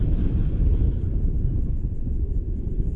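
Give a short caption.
Airflow buffeting the microphone of a handheld camera on a tandem paraglider in flight: a loud, steady low rumble of wind noise.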